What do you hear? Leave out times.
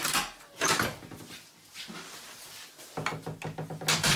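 Tap water running into a sink and splashing onto a plastic bottle lying in the basin.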